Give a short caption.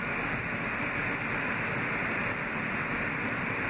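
Kawasaki R160B subway car with Siemens propulsion running at a steady speed, heard from inside the car: a steady rumble and rush of wheels on rail.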